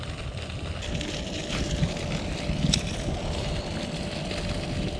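Outdoor background of uneven low rumble with a faint steady hum, and a single sharp click about three seconds in.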